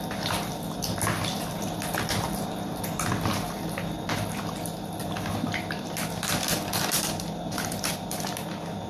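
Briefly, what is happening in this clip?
Hand mixing raw chicken wings in a plastic bowl: irregular wet squelches and small clicks as the pieces are squeezed and turned.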